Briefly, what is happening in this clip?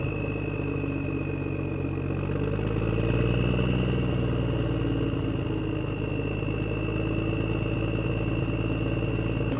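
Small electric gear motor of a homemade toy tractor whirring as it pulls a plough through sand, with a high motor whine on top.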